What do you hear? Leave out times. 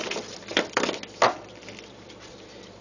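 Crumpled junk-mail paper balls being pushed down onto nails in a board.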